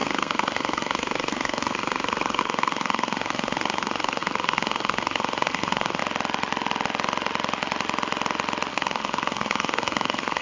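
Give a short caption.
YS F-120 single-cylinder four-stroke glow engine swinging a 15x8 propeller, idling steadily.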